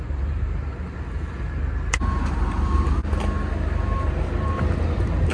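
Vehicle engine running with a steady low rumble. A faint beep repeats about twice a second through the middle, and there are a few sharp clicks.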